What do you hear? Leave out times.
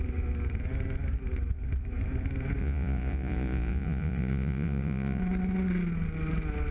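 Rotax Junior kart's 125cc two-stroke engine, heard close up on board, revving hard under full throttle, its pitch repeatedly climbing as it accelerates and dropping away as it lifts off, lap after lap.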